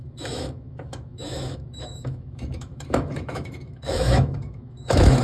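Cordless drill driving in the screw that holds a dryer's new belt tensioner, in about five short bursts of the motor, the last two the loudest.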